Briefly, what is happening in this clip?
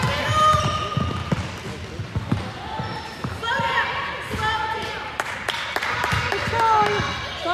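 Indistinct chatter of players and spectators echoing in a gym, with a basketball bouncing on the hardwood court.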